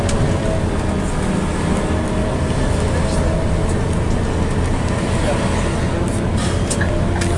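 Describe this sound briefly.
Bus engine and road noise heard from inside the cab while driving, a steady low drone.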